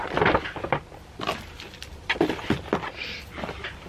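Paper gift bag crinkling and rustling as small boxed presents are handled and packed into it, a run of short irregular crinkles and taps.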